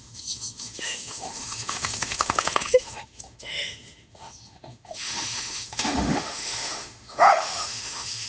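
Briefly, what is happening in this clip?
Dogs barking now and then over the steady hiss of a garden hose spray nozzle and splashing water.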